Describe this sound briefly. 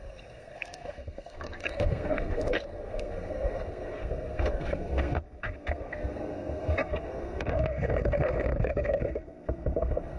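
Water splashing and bubbling around an action camera at the pool surface, with sharp knocks against its housing.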